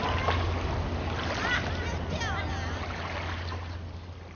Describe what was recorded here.
Small fishing port, Small beach, Sound of the wave, Zoom H2n MS+XY